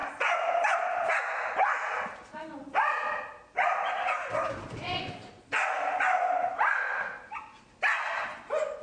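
A dog barking over and over, excited high barks in quick clusters with short pauses, as it runs an agility course.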